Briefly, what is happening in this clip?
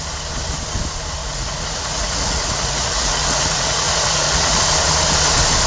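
Diesel farm engine running steadily while a grain cart's unloading auger pours wheat into a semi's grain trailer, over a steady hiss.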